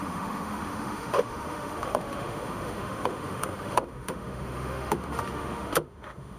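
Vehicle engine idling steadily, with scattered light clicks and taps. A louder sharp click comes about six seconds in, and the engine sound drops after it.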